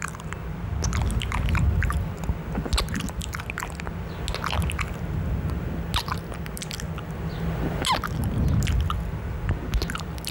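Close-mic ASMR kissing: wet lip smacks and kisses right against a condenser microphone, irregular sharp clicks over a low breathy rumble, with a short breathy hiss near the end.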